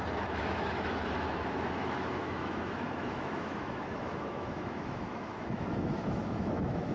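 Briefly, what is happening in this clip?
Amtrak Pacific Surfliner diesel passenger train running past on the tracks: a loud, steady rush of wheel and rail noise.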